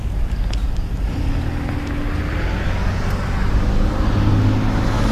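A car passing on the street, its engine hum and tyre hiss swelling to a peak near the end, over a steady low wind rumble on the microphone.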